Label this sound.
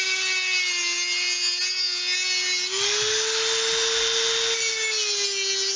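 rotary tool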